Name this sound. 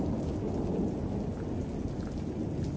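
thunderstorm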